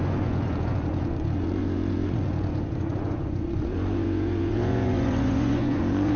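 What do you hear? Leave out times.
Dirt bike engine running hard while being ridden, its pitch climbing and dropping again and again with the throttle.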